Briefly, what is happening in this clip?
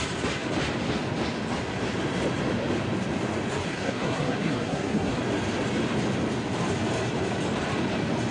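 A CSX freight train's cars rolling past, with the steady, loud noise of wheels running over the rails and no change for the whole stretch.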